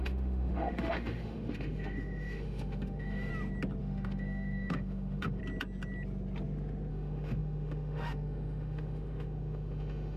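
A car engine starts and settles into a steady idle. Over it come five short high beeps of a car's warning chime between about a half and five and a half seconds in, with a few sharp clicks near the last beeps. The chime stops once the driver's seat belt is fastened.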